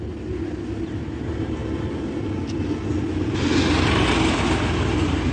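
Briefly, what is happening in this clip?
Road vehicle going by.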